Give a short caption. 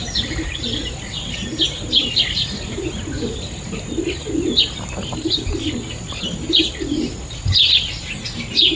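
Many small birds chirping in short, quick notes, with pigeons cooing in low repeated notes through the first two-thirds.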